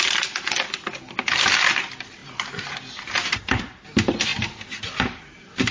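Crinkling and rustling of a plastic cookie-dough bag being handled and torn open, followed by a few sharp clicks and taps as pieces of dough are set down on a baking sheet.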